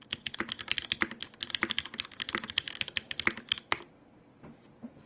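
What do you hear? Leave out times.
Typing on a HAUS mechanical keyboard with lubed, broken-in Cherry MX Black linear switches on 62 g springs, mounted in an aluminium plate, under GMK keycaps: a steady stream of key clacks with short pauses.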